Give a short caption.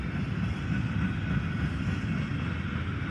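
Freight train's gondola cars rolling past at close range: a steady rumble of steel wheels on rail, with a thin high ringing tone above it.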